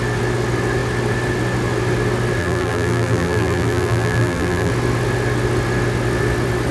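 Steady electric hum of aquarium equipment, an air pump or filter motor, with a thin high whine above it.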